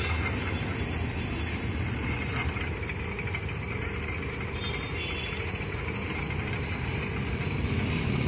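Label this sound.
sugarcane crusher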